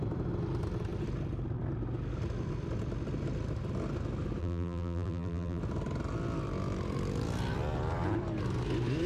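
ATV engines running while riding across soft sand. From about seven and a half seconds in, the engine pitch rises and falls over and over as the throttle is worked.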